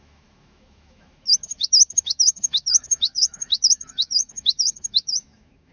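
Cinereous tit (gelatik batu) singing a fast, rhythmic run of repeated high, sharp two-note phrases, about six notes a second, starting a second in and stopping about four seconds later.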